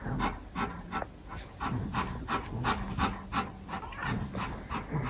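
An Alaskan malamute panting quickly and evenly, about three or four breaths a second, faint.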